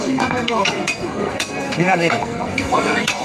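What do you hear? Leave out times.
A butcher's knife chopping beef on a wooden block: a series of sharp, irregular knocks as the blade strikes the wood, with indistinct voices in the background.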